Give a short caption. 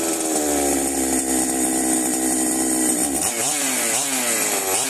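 Ported Holzfforma G372XP two-stroke chainsaw running on its first start, loud.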